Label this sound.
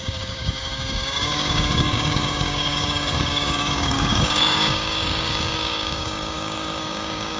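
RC helicopter engine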